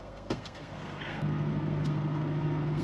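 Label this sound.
truck engine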